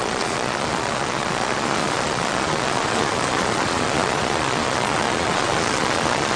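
Steady, even hiss of outdoor recording background noise, with no call heard.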